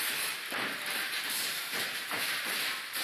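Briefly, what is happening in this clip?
Boxing sparring: feet shuffling and scuffing on the ring canvas and padded gloves knocking at irregular moments, over a steady hiss.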